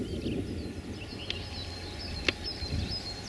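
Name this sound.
birds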